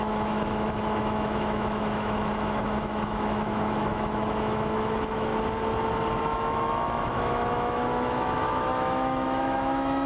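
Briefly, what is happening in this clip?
Lotus Exige S engine pulling hard under full throttle, heard from inside the cabin over road and wind noise.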